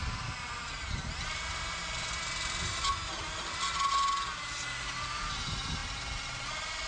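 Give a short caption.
Electric drill with a wire wheel attachment running and scrubbing heavy rust off a seized suspension bolt. Its motor whine wavers in pitch as the brush loads up and eases off.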